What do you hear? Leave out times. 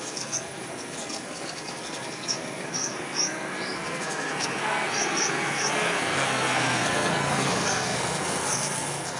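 Sunbirds calling: quick, thin, high chirps repeated irregularly throughout, some in short runs.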